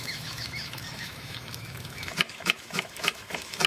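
A kitchen knife cuts through shallots onto a wooden chopping board, giving sharp, evenly spaced knocks about three times a second, starting a little past halfway. Before that there is a steady hiss with faint high chirps.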